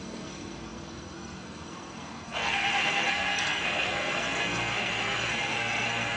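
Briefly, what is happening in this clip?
Tow truck running with a steady low hum.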